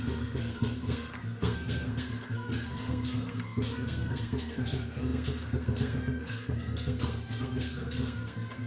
Chenghuangtempel van Taiwansheng, Taipei - Traditional Festivals
Nanguan, Traditional Festivals, Through a variety of traditional performing teams, Binaural recordings, Zoom H6+ Soundman OKM II